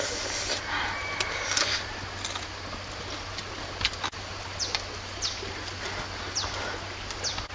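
Small cracks and crunches of a cooked stone crab's shell being bitten and picked apart by hand, with several short high falling bird chirps in the second half.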